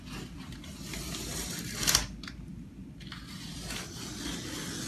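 Blue masking tape being peeled away from a freshly siliconed partition joint and scrunched up by hand: a crackly rustle, with one sharp louder rip about two seconds in and a smaller one near the end.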